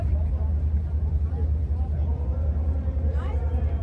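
Indistinct voices of people at a stadium entrance over a steady low rumble, with a couple of brief voice fragments near the start and again near the end.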